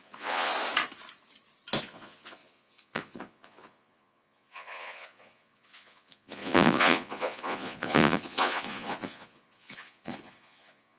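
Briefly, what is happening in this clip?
Perfume bottles and other beauty products being handled and sorted: scattered clicks and knocks.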